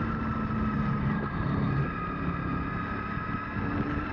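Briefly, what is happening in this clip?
ASA Speed Truck's race engine at racing speed, heard from inside the cab, with engine and road noise filling the sound.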